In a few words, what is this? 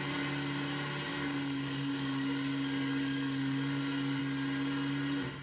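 truck motor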